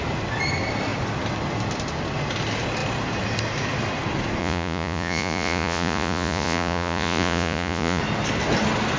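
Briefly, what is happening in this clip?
Empty intermodal well cars of a freight train rolling past.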